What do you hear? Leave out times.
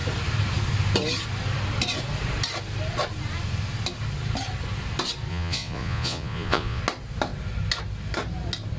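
Chopped pork sizzling as it sautés in a steel wok, stirred with a metal spatula that scrapes and clicks against the pan many times throughout.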